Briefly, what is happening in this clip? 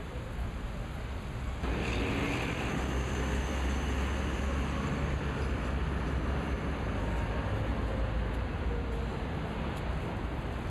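City street traffic.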